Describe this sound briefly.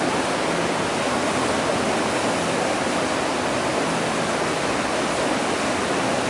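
Steady rushing of water churning through a water-treatment filtration unit, an even noise that holds constant with no breaks.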